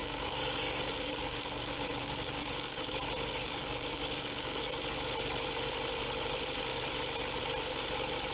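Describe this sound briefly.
Doll 320/5 toy vertical steam engine running steadily, driving a small model dredger through a spring belt.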